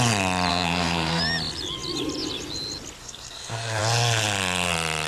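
Great bustard giving two long, deep calls, each about two seconds long, the second starting about three and a half seconds in; each bends up and down in pitch at its start, then holds steady. Small birds chirp in the background.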